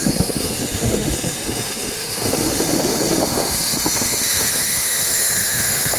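Zipline ride: wind rushing and buffeting over the phone's microphone, mixed with the trolley's pulleys running along the steel cable in a steady rumble.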